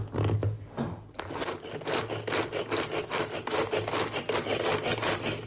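Hand-operated vegetable chopper being turned, its blades chopping carrot pieces finer: a few separate knocks, then a quick, even run of rasping strokes from about one and a half seconds in that stops near the end.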